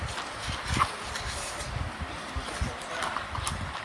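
Small plastic battery tea lights being handled and set down one after another, giving irregular light knocks and clicks, with one sharper click about a second in.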